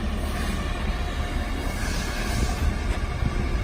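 Electric-converted 1949 Mercury coupe rolling slowly on concrete: a steady low rumble and hiss, with no engine note.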